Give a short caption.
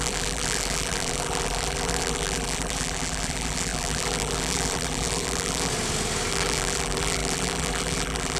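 Motorized grass chopper running steadily as grass stalks are fed into its hopper.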